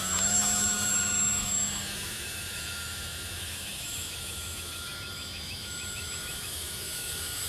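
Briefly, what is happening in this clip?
The electric motor and propeller of a HobbyKing Yak 54 EPP foam profile RC plane in flight: a whine that rises and falls in pitch with the throttle.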